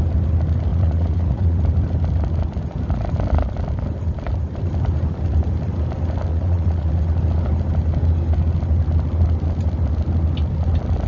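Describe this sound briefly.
Steady low drone of a vehicle cruising at highway speed, engine and tyre road noise heard from inside the cab.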